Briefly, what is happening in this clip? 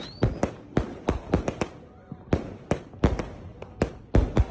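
Consumer fireworks firing in quick succession.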